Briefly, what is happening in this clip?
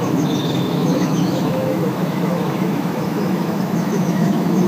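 Outdoor birdsong: scattered short chirps and calls from small birds, with waterfowl calling now and then, over a low steady rumble.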